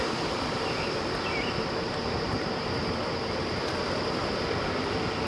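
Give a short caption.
Crickets chirping steadily.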